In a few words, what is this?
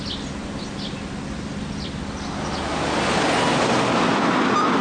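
ambient noise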